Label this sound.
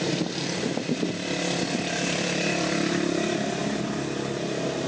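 engine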